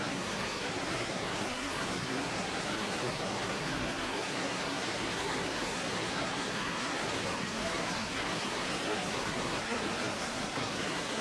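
Steady, loud rushing noise of wind and water, even throughout with no gusts or breaks.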